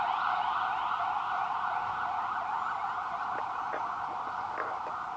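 Emergency-vehicle siren wailing with rapid up-and-down sweeps of pitch, fading steadily as it moves away.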